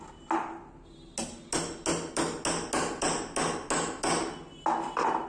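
Hammer blows on a steel punch set in a steel die block, driving a silver ring down into the die: one blow, then about ten quick blows at roughly three a second, then two more. Each is a sharp metallic strike with a short ring.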